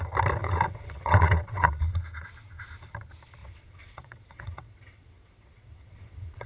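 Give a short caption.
Rumbling and rustling handling noise on an action camera carried by a paintball player on the move, footsteps and gear shifting, in several loud stretches. A few sharp clicks or knocks stand out.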